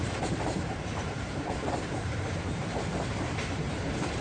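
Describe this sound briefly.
Passenger express train running along the track, its wheels clattering over the rail joints with a steady rumble.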